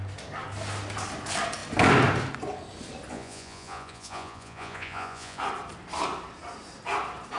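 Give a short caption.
A German shepherd barking.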